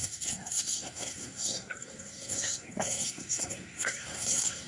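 A horse walking on a dirt path as it is led, its hooves making irregular light steps mixed with small clicks.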